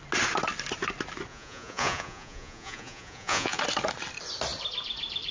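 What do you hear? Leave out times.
Scattered knocks and clinks of cooking work: utensils, dishes and pans being handled, in irregular single hits and short clusters of sharp impacts.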